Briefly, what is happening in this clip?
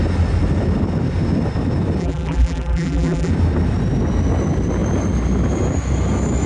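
Freight train rolling past. First loaded railcars clatter by on their wheels.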